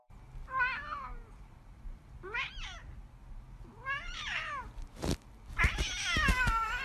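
A cat meowing: three short meows, then a longer, wavering meow near the end. A sharp thump comes about five seconds in.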